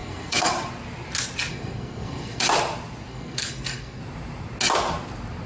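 Taurus PT 92 replica airsoft pistol firing three sharp shots about two seconds apart, with fainter clicks between the shots.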